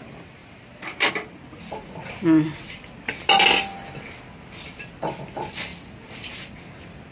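Clanks and clinks of a stainless steel bowl, a metal mesh strainer and ceramic plates being handled, with two sharp knocks about a second in and near three and a half seconds in, the second ringing briefly, then lighter taps.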